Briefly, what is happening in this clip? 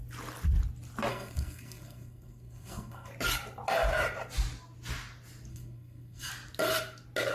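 Wooden spatula stirring and folding saucy pasta in a nonstick pan: irregular wet squelches with occasional knocks of the spatula against the pan.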